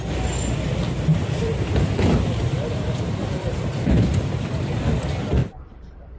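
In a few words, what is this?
car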